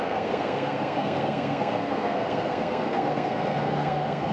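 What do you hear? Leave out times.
JR East 205 series 3100 electric commuter train pulling out of an underground station.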